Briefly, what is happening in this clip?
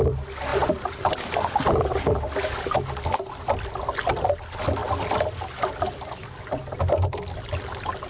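Wind buffeting the microphone and water slapping against a small outrigger boat, with a rumble that rises and falls, while a large saltwater spinning reel is cranked to bring in a fish on a deep jig.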